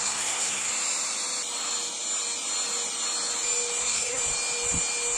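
XREXS cordless handheld vacuum cleaner running steadily with its brush attachment over car floor carpet: a constant motor whine over rushing airflow, with a few low thumps near the end.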